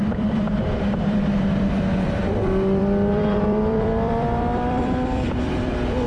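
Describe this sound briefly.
Sport motorcycle engine pulling hard from low revs.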